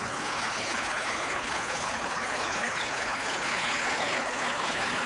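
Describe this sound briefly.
Passenger train running along the track, heard from an open carriage window: a steady rush of wind and wheel-on-rail noise.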